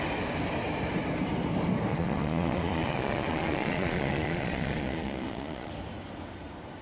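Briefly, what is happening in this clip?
Class 37 diesel locomotives, with English Electric V12 engines, hauling test-train coaches past at speed.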